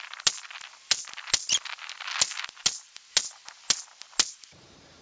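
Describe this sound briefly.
Two rifle shots from a 6.5 Grendel AR-15 with a 20-inch heavy barrel, firing Hornady Black 123 gr ELD Match.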